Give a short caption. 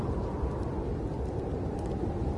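Snowstorm wind blowing steadily with a low rumble and a faint wavering whistle, mixed with scattered small crackles and pops from a wood fire.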